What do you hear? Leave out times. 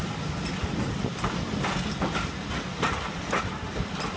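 Heritage railway passenger carriage running along the track: a steady low rumble from the wheels and bogies, with sharp, irregular clicks as the wheels pass over rail joints. Heard through an open carriage window.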